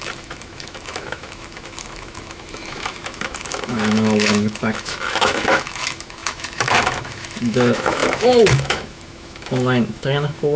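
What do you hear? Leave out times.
Clear plastic packaging crinkling and crackling as it is handled, with scattered sharp clicks and snaps of the stiff plastic tray, two of them notably loud.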